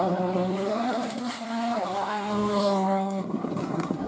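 Rally car engine running at high revs, its pitch climbing for about a second and then dropping off abruptly, followed by a rougher noisy stretch.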